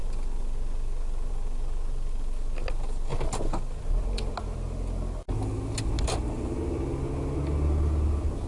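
Low steady hum of a car idling, heard from inside the cabin, with a few light clicks about two and a half to four seconds in. After an abrupt break about halfway through, a car's engine runs as it moves slowly.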